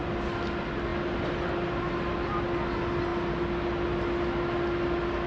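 Busy railway station concourse ambience: a constant wash of crowd hubbub and footsteps with a steady hum running underneath.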